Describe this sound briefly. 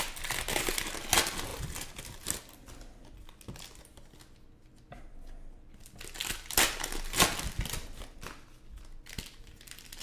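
Foil trading-card packs (2020 Panini Chronicles Baseball) crinkling and being torn open by hand, in repeated bursts of crackly rustling with short pauses between.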